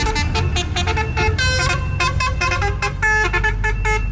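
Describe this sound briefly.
Truck horns sounding over a low engine rumble: a multi-tone horn plays a rapid string of short notes at changing pitches.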